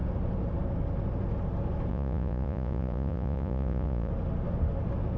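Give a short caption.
Kenworth W900L semi truck's diesel engine running steadily at cruise with road noise, heard from inside the cab.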